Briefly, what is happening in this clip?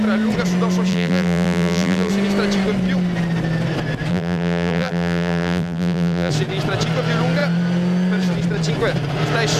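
Skoda Fabia R5 rally car's 1.6-litre turbocharged four-cylinder engine heard from inside the cabin, driven hard at speed. The engine note is held high and steps abruptly down and back up several times as the driver shifts gears.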